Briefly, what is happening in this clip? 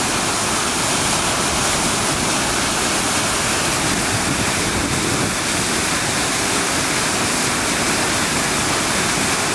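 Wide river waterfall pouring into its churning plunge pool: a loud, steady rush of falling water.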